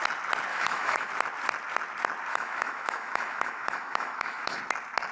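Audience applause, with one person's claps close to the microphone standing out above it as loud, sharp, evenly spaced claps, about three or four a second. The general applause thins toward the end.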